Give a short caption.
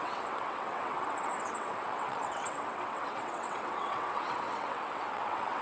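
Steady, distant drone of a De Havilland Dash 8-300's Pratt & Whitney PW123 turboprops climbing overhead.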